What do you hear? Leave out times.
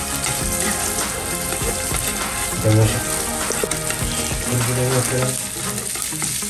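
Food frying in olive oil in a pan, sizzling and being stirred, with occasional knocks.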